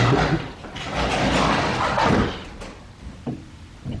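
Sliding glass door rolling along its track, one long sweep at the start and a second about a second later, the door opening and then closing.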